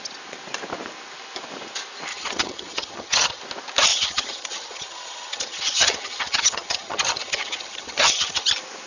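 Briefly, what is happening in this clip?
Skateboards riding skatepark ramps: wheels rolling over the ramps.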